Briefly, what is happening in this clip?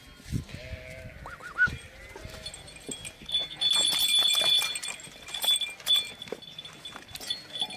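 Sheep and lambs bleating now and then, short calls with some rising in pitch.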